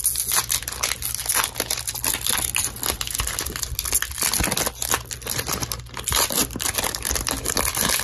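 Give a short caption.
Foil trading-card booster pack wrapper being torn open and crinkled by hand, with irregular crackling throughout.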